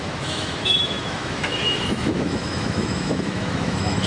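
Street traffic noise: a steady low rumble that grows slightly louder, with a few short high-pitched squeaks in the first two seconds.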